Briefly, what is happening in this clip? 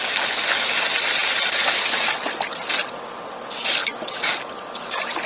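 Water splashing as a German Shepherd puppy jumps into a shallow plastic kiddie pool and tramples about in it.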